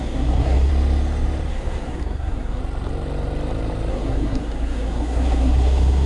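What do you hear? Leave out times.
Small Honda motorcycle engine running under way. Its pitch climbs and drops repeatedly as the throttle opens and closes and the gears change.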